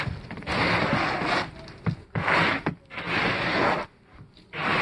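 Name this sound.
snow rake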